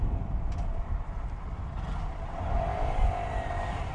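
Honda Grom's 125 cc single-cylinder engine running at low speed in traffic, under a low wind rumble on the mic; the sound slowly eases off as the bike slows.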